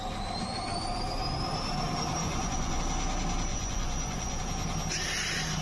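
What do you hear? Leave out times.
Indesit front-loading washing machine on its spin.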